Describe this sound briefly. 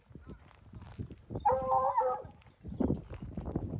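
A dog giving several short, high-pitched whining calls.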